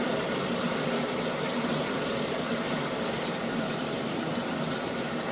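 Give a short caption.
Oil refinery equipment running with a steady mechanical hum and rushing noise, while liquid pours from a pipe into the open refining tank.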